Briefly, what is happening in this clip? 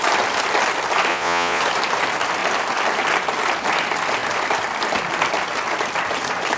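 Seated audience applauding.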